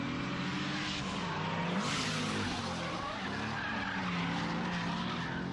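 A performance car's engine revving hard, its pitch rising and falling, while the tyres skid and screech on pavement. The tyre hiss grows louder about two seconds in.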